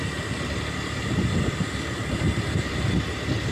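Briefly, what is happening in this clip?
A vehicle running steadily, heard as a continuous motor and road hum.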